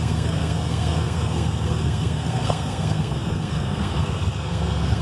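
Cargo truck's engine and road noise heard from inside the cab while driving: a steady low drone.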